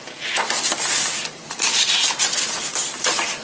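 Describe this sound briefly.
Paper rustling and brushing in short, irregular strokes as the pages and paper tags of a handmade ledger-style journal are turned and handled, with a few sharper flicks of paper.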